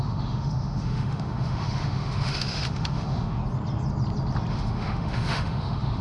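A steady low rumble with water sloshing and two brief splashes, about two and a half seconds in and again about five and a half seconds in, as a hooked fish is played at the surface close to the angler's legs.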